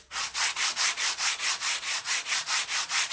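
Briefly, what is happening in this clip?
A small hardwood block rubbed back and forth by hand on a sheet of sandpaper laid flat, a quick even rhythm of rasping strokes.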